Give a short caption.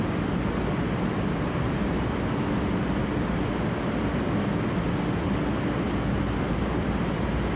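Steady low rumble and hum of an underground train station's ambience, with no train moving on the near track. A faint steady tone runs through the hum without change.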